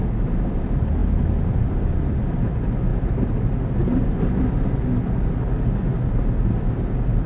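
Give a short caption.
Road noise heard inside a car cruising on a highway: a steady low rumble of tyres and engine.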